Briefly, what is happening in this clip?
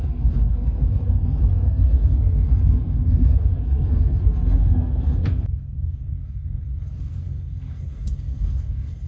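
Passenger train running along the line, a loud steady low rumble heard from inside the carriage.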